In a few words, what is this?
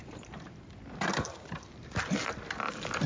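bicycle chain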